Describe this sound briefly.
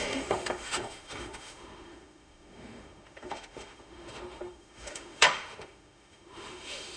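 A rusty steel Mighty Tonka dump truck being handled: scraping and rubbing as it is shifted about and its dump bed is tipped, in two longer bouts.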